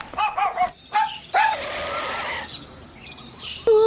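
A dog giving several short yelping barks in the first second and a half, followed by about a second of rushing noise.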